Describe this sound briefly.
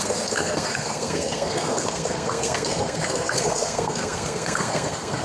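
Steady rush of water with many small splashes from a dense crowd of tilapia churning at the surface of a flowing-water pond.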